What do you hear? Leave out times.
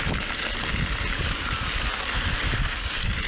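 Mountain bike riding over a dry dirt and gravel trail: tyres crunching over the ground, knocks and rattles from the bike, and wind buffeting the microphone.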